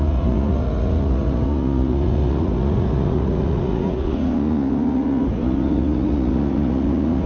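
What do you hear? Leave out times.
Husqvarna FE 350 four-stroke enduro bike's engine pulling hard in third gear for a clutch-up wheelie.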